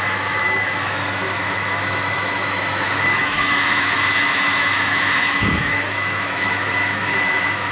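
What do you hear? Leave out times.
Hairdryer blowing steadily, a constant rushing of air with a high steady whine.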